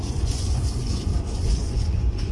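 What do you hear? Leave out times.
Passenger train running steadily, heard from inside a coach.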